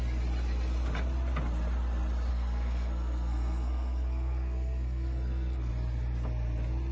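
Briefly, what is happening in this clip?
Heavy machine's engine running at a steady speed, a deep even drone.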